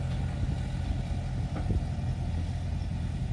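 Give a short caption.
Farm tractor engine running low as it pulls a trailer loaded with square hay bales away, growing fainter.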